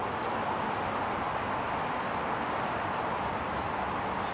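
Steady rush of running river water, with a small bird repeating short, high, falling chirps over it.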